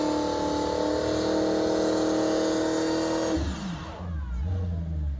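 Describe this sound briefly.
Supercharged 6.2-litre V8 of a Dodge Charger Hellcat Redeye held at high, steady revs through a line-lock burnout, with the rear tyres spinning in place.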